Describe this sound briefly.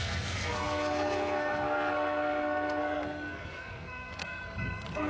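Amtrak P42DC locomotive's K5LA five-chime air horn sounding over train rumble.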